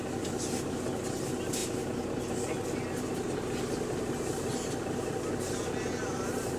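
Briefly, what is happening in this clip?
Inside a single-deck bus, GAL MEC6.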